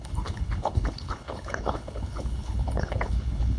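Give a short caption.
Beagle lapping water from a cupped hand: a quick, irregular run of wet laps, over a low steady rumble.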